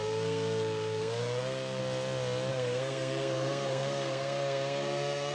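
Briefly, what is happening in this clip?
Pro stock four-wheel-drive pulling truck's engine at full throttle, dragging a weight-transfer sled.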